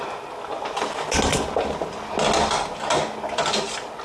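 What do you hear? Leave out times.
Metal tongs clacking against a steel pot and boiled potatoes being set down into a stainless steel mixing bowl.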